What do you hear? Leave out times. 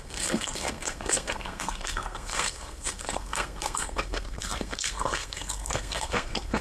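Close-miked ASMR eating: a person biting and chewing crispy fried street-food snacks.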